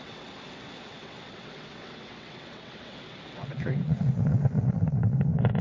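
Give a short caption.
A steady hiss.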